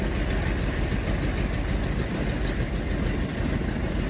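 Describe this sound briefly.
Boeing Stearman biplane's radial engine running at low power on the ground, a steady deep drone heard from the open cockpit.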